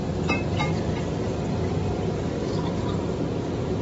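Tap water poured from a glass beaker into another glass beaker of snow polymer powder: faint pouring and dripping, with a couple of light ticks about half a second and a second in, over a steady low background hum.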